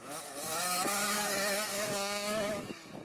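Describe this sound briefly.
A dirt bike engine revving as it comes up and passes close by, the pitch rising and falling.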